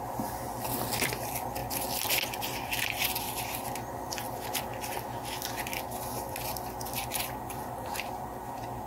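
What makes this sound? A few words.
gum chewing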